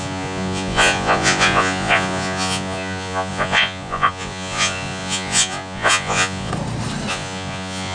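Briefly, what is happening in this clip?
Cleaver blade tapping and scraping on a wooden chopping board and knocking against a small ceramic bowl, in irregular sharp clicks.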